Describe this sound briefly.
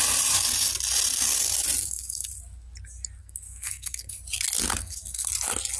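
Freezer frost being scraped and gathered by hand.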